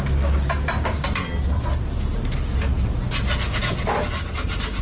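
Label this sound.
wood sanding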